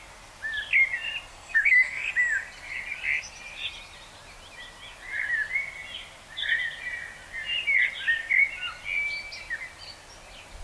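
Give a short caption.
Wild songbirds singing.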